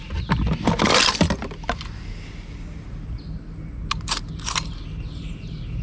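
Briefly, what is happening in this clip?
Handling noise on a fiberglass bass boat: scattered knocks and clatter of gear on the deck.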